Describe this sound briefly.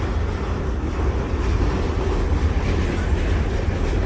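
Mixed freight train of autoracks, covered hoppers, a tank car and boxcars rolling past at close range.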